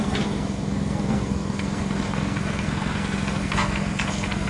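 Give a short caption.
Construction machinery engine running steadily at a constant pitch.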